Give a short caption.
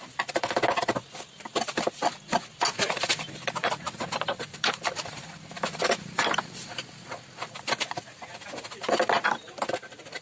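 Wood carving chisels at work on a wooden panel: scattered, irregular clicks and knocks of steel chisels and wooden handles against the wood.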